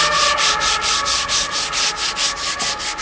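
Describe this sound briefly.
240-grit sandpaper rubbed by hand over a bare wooden shotgun stock in quick, even back-and-forth strokes, with brief pauses. This is the smoothing of the bare wood before it gets an oil finish.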